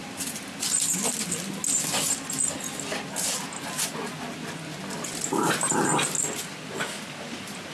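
Jack Russell Terrier puppy vocalising in a string of short bursts as it attacks a bug, loudest about six seconds in.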